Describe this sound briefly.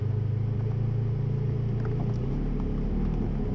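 Polaris RZR 1000 XP side-by-side's parallel-twin engine running loud, its pitch rising and falling repeatedly as the throttle is worked while driving through snow.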